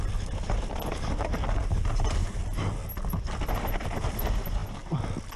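Full-suspension mountain bike (a Santa Cruz Megatower) descending rough dirt singletrack at speed: a continuous low rumble of tyres over the ground with a dense, irregular rattle of knocks from the chain and frame.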